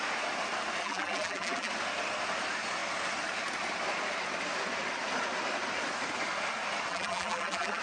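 3.5-inch gauge LBSC Maisie live-steam Atlantic model locomotive running along miniature railway track, heard as a steady, even rush of noise.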